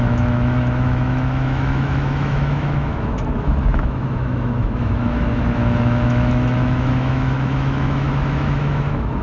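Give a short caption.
Mazda RX-8's naturally aspirated two-rotor rotary engine and exhaust running at around 4,000 rpm, its note rising and falling with the throttle and breaking off briefly a few times before picking up again. Steady tyre and road noise runs underneath.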